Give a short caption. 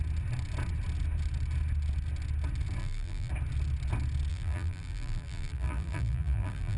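A vehicle driving on a gravel road, heard from inside the cab: a steady low engine and tyre rumble with scattered clicks and knocks from gravel and bumps.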